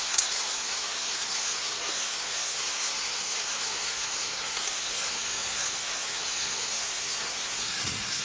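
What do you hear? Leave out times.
Steady rain hissing during a thunderstorm.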